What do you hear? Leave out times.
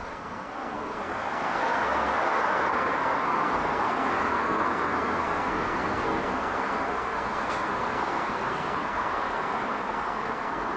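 Road traffic on a town street.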